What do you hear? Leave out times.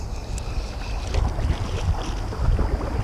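River water sloshing and lapping around an action camera held at the surface, with wind rumbling on the microphone and scattered small splashes and knocks.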